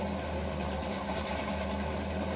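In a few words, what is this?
car engine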